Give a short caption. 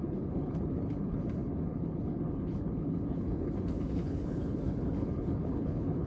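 Steady cabin noise of a jet airliner in flight, a constant low rush of engines and airflow heard from a window seat.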